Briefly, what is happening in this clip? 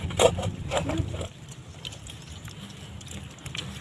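Wet handling of a plucked bird in a metal bowl: knife scraping, squelches and small clicks.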